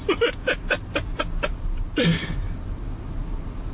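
A man laughing in a quick run of about eight short "ha"s, then a longer breathy laugh a little after two seconds, over the low steady rumble of engine and road noise inside a Bentley Bentayga's cabin.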